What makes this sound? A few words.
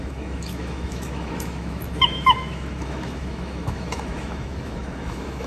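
monkey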